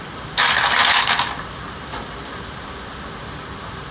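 Hands folding a woven cotton towel's hem and handling plastic sewing clips: a brief burst of rustling and small clicks starting about half a second in and lasting under a second.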